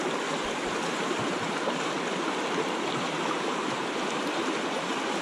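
Steady rush of a flowing stream, an even wash of water noise with no breaks.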